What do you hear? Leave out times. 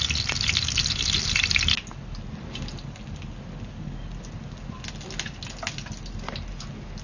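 Bolani, stuffed flatbreads, frying in a pan of oil over a wood fire: a steady sizzle with crackles, and a metal spatula clicking and scraping against the pan.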